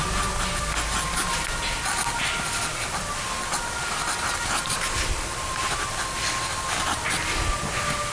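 Ballpoint pen writing on paper: faint scratching strokes of the pen tip, in short irregular bursts.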